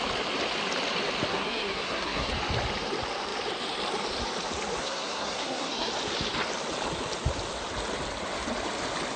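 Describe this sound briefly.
Steady rushing of flowing water, like a stream, with a few faint sharp clicks.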